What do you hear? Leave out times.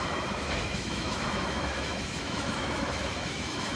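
Loaded freight container wagons rolling past at speed, their wheels clattering over the rails in a steady repeating rhythm, with a few sharp clicks and steady high tones over the top.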